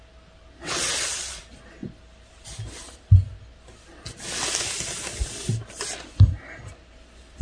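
Brush and paper handling at a calligraphy table: two stretches of soft rustling, scratchy hiss from the brush and paper moving, with three short dull knocks from handling near the middle and end.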